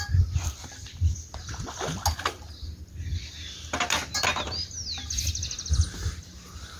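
Scuffs and knocks of a person climbing over a metal pier railing with a landing net, with light splashing of lake water; two sharp knocks about four seconds in are the loudest. A short run of rapid clicks follows just after.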